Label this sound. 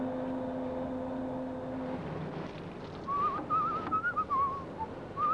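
whistling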